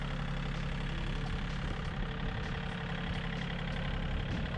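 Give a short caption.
Tractor engine running steadily at a low, even speed.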